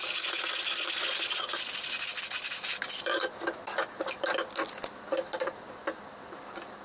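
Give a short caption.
Light scratching and ticking of a compass and pencil on a pine board.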